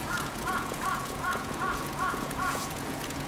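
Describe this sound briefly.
A bird calling.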